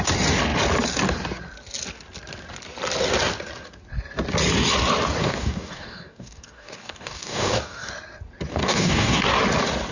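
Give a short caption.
Plastic dog-food bag crinkling and rustling as it is torn open, with dry kibble scooped out and poured into a zip-top bag, in about five noisy bursts.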